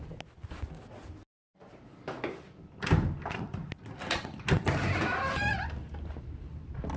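A front door being opened: knocks and clicks as the lever handle is gripped and turned, then about a second of louder noise as the door swings open, about five seconds in.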